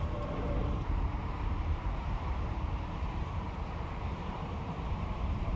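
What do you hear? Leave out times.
Vehicle engines running and traffic passing on a highway, over a constant low rumble.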